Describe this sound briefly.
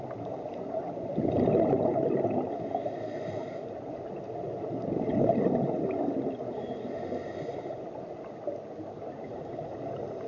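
Scuba diver breathing through a regulator underwater.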